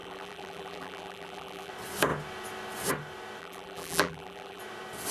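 Chef's knife slicing through a raw carrot onto a wooden cutting board: four separate knife strikes about a second apart, beginning about two seconds in.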